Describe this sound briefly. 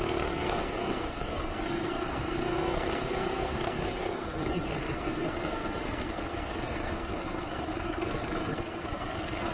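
Minibike's Predator Ghost 212cc single-cylinder four-stroke engine running under way, its steady note wavering slightly as the throttle changes. Wind rushes over the microphone throughout.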